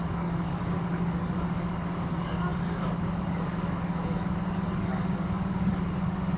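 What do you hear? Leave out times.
Steady low hum of a city bus idling while it stands still, heard from inside the cabin.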